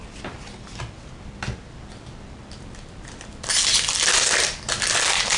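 A few faint taps of cards being set down, then from about halfway the loud, continuous crinkling of a Double Masters booster pack's foil wrapper being torn open.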